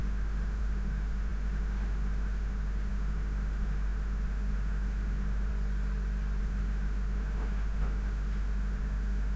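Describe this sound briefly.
Steady low hum with a constant hiss over it, unchanging throughout, with no distinct knocks or events.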